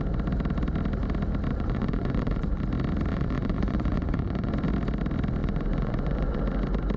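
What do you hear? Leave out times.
Racing go-kart engine running hard through a lap, its pitch rising and falling as the kart accelerates and backs off through the corners.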